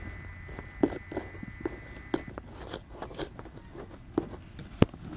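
Narrow metal tool scraping and picking into gritty, gravelly soil: a string of short, irregular scrapes and clicks, with one sharp, loud click about five seconds in.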